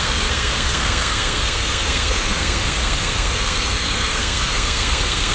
dresden, albertplatz, fountain at tram station
big classical fountain, with water circle to the centre
soundmap d: social ambiences/ in & outdoor topographic field recordings
16 June 2009, ~14:00